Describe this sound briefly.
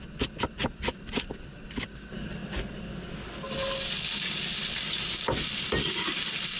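Knife chopping a red onion on a wooden cutting board in a run of quick taps.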